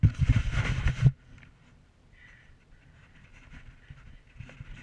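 A loud rush of noise on the camera microphone for about a second, then the low rumble and small rattles of a mountain bike setting off over rough grass, growing louder toward the end.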